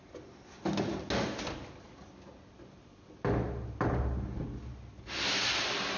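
The metal case of a Sophos XG 430 rack-mount firewall appliance being handled on a wooden tabletop. There are a few light knocks about half a second in, then two thumps about half a second apart as it is laid flat. Near the end it makes a scraping slide across the wood.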